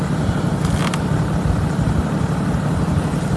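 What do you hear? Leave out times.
Vehicle engine idling, a steady low hum, with a few faint clicks and rustles.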